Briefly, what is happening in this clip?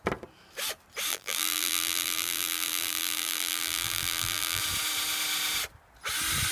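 Ryobi cordless drill boring through a cargo van's sheet-metal roof: a few short trigger blips.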